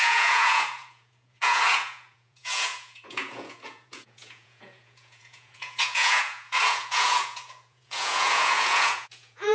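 Adhesive tape being pulled off the roll in a series of rasping strips, about eight pulls of half a second to a second each, with gaps between them.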